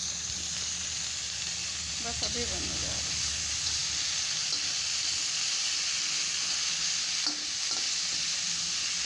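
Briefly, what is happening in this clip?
Chopped okra frying in hot oil in a kadhai, a steady sizzle, stirred with a metal spatula that clicks against the pan now and then.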